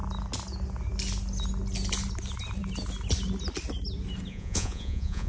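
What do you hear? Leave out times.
Small birds chirping and calling in an evening chorus, over a steady low hum, with a few sharp clicks scattered through.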